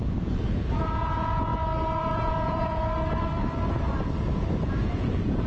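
Moving passenger train rumbling along with heavy wind noise, and the locomotive's horn sounding one long steady blast, a chord of several tones, from about half a second in to the middle.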